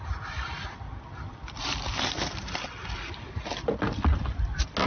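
Rustling, then a few sharp clacks near the end, as archery gear is handled on a plastic storage box.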